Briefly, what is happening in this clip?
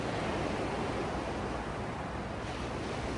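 Sea surf breaking and washing up a sandy beach.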